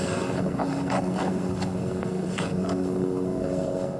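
A steady engine hum running in the background, with sharp strokes of a shovel blade cutting into wet mud, about a second in and again past halfway.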